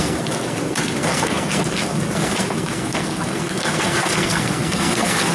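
Fillet knife cutting and scraping along a fish on a wooden cleaning board, with scattered short sharp clicks of the blade on the board, over a steady low hum.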